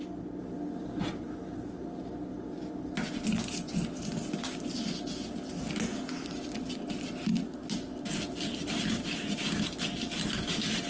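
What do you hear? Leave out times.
A knife working a whole yellowfin croaker on a wooden cutting board.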